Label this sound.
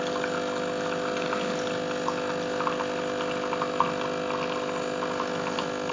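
espresso machine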